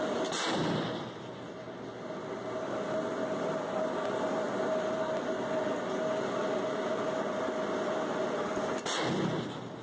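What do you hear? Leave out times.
A ship's deck gun firing single rounds.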